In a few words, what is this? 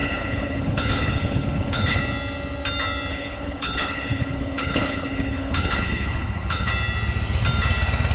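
crossing bell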